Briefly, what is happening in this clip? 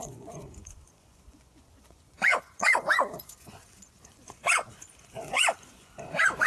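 Small dog barking.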